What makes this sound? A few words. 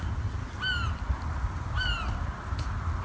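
bird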